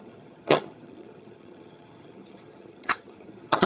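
A few sharp knocks or clicks over quiet room tone: one loud one about a second in, a lighter one about three seconds in, and a quick pair just before the end, from objects handled on a tabletop.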